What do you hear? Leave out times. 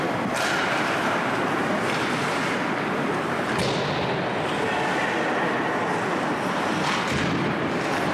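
Ice hockey scrimmage: a continuous hiss of skates on the ice, with about five sharp clacks of sticks and puck that ring on in the rink.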